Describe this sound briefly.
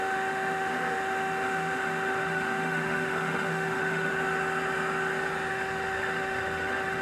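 Mazak QT Nexus 200M CNC lathe powered up and running.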